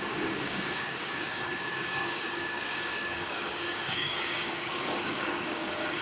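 GD-500 forging roll machine running with a steady mechanical drone and hiss. About four seconds in comes a sudden loud, high-pitched burst that fades within half a second.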